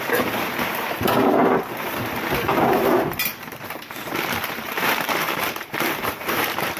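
Rustling and crinkling of paper and packing as items are handled and rummaged through in a tote, with a few sharp knocks; louder bursts of rustling about one and a half seconds in and again around three seconds.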